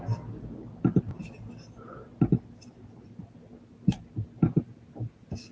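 Computer mouse clicking: scattered short, sharp clicks, several in quick pairs, with quiet gaps between.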